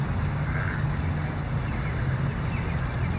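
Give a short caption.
Outdoor ambience: a low steady rumble with faint bird calls.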